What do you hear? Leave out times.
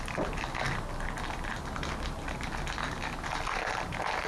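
Small plastic toy glider parts being handled and pressed together by hand.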